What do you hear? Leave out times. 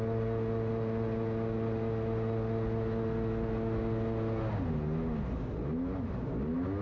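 Jet boat engine running under load at a steady pitch.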